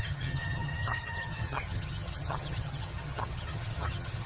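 Chickens calling: a long, steady, drawn-out call lasting about two seconds at the start, then four or five short, sharp clucks spaced out over the rest.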